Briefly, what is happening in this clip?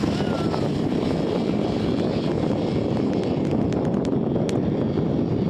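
Snowmobile engine revving, its pitch rising and falling as it pulls a wakeboarder across slushy water.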